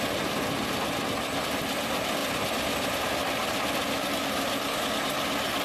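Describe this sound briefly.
Claas Mega 202 combine harvester working close by: its diesel engine and threshing machinery run steadily while the header cuts standing wheat.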